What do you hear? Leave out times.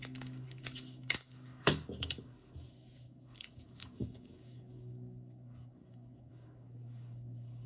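Adhesive tape being pulled, torn and pressed onto printed paper pattern pieces.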